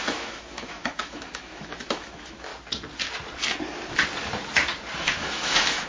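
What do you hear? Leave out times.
Finnish Lapphund puppies scrabbling in and around a cardboard box on a tiled floor: scattered light clicks and scratchy rustles of claws and cardboard.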